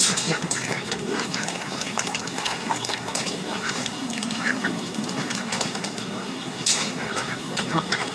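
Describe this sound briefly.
White domestic ducks quacking now and then on the water, with scattered splashes and small clicks of water.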